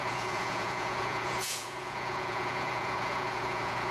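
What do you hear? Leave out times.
Diesel engine of a 1983 Peterbilt 348 concrete pump truck running steadily.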